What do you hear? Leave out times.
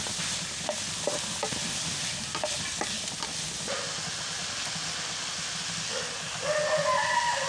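Chopped onion and chili sizzling in a frying pan over a wood fire.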